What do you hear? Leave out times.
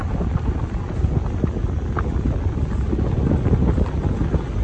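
Car tyres rolling along a gravel road, heard from inside the car: a steady low rumble with scattered small clicks of loose stones.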